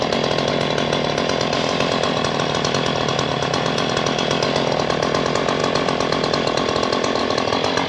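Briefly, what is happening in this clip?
Gas two-stroke string trimmer running steadily at working speed.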